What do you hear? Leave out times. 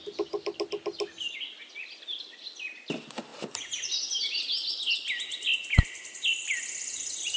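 Birds chirping and twittering.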